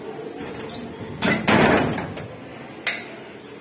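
A door pushed open with one short, loud scrape about a second in, followed by a single sharp click about a second later.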